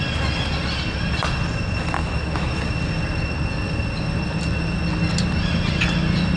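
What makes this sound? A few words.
insects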